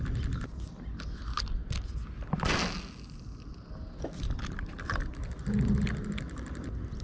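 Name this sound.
clicking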